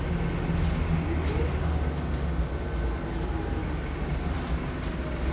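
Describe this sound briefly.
Scania DC9 nine-litre five-cylinder diesel of a Scania K94UB bus, heard from the rear of the cabin as the bus pulls away.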